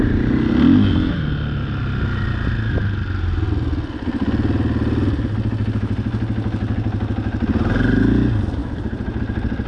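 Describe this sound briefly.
Off-road vehicle engine running on a trail, revving up several times, with some clatter from the vehicle over rough ground.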